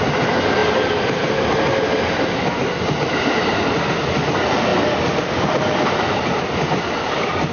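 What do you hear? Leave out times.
JR West electric commuter train pulling out of a station: the VVVF inverter drive whines in tones that rise in pitch in steps as it picks up speed, over a steady rumble, with wheels clicking over rail joints.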